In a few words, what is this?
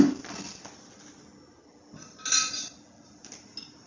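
running water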